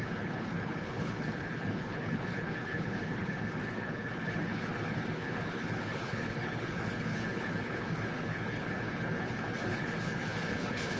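Interior of an ET2M electric multiple-unit carriage standing at a platform: a steady hum of the train's running equipment with a constant high whine over it, and a soft knock near the end.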